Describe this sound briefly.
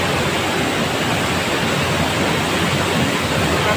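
Steady rush of a mountain stream's flowing water.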